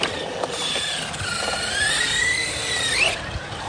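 An electric RC car's motor whining, its pitch gliding up and down with the throttle, with a few short clicks and knocks.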